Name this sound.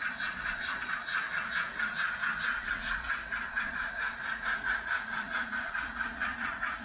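model train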